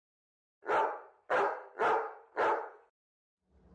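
A dog barks four times, about half a second apart.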